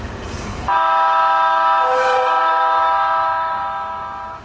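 Train horn sounded once: a steady chord of several tones starts abruptly, holds for about three seconds, then fades out.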